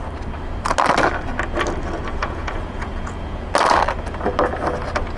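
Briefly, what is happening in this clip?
Stones being dropped one at a time into a plastic Tupperware container, clacking against the plastic and against each other.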